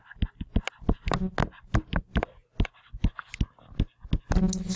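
Stylus tapping and scratching on a writing tablet as words are handwritten: a quick, irregular run of sharp clicks, several a second.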